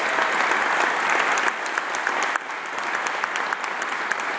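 Audience applauding: dense clapping that eases off a little about halfway through.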